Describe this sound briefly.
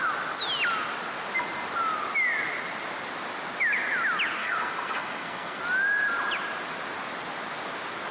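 Mountain stream rushing over rocks in a steady wash of water noise.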